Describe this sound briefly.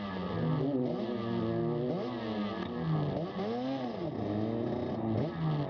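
Yamaha Banshee quad's two-stroke twin engine racing flat out, heard on board, its pitch climbing and dropping again and again as the rider works the throttle and gears.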